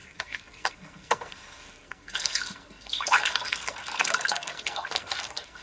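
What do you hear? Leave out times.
Raw beef intestine being cut and handled over a steel bowl: liquid dripping and splashing into the bowl.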